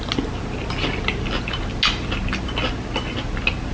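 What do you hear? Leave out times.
Close-miked chewing of a forkful of salad, with small crunches and mouth clicks, and a metal fork picking at salad on the plate. A few sharper clicks stand out.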